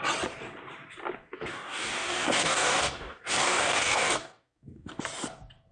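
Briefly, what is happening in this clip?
Hands opening a cardboard model-train box and sliding out its styrofoam packing tray: scraping and rubbing noises.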